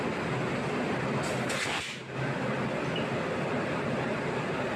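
Steady close-range running noise of a WAP-7 electric locomotive as it creeps up to a coach for coupling. A short hiss comes about one and a half seconds in.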